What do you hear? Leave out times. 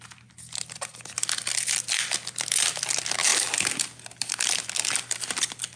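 A few soft clicks of trading cards being handled.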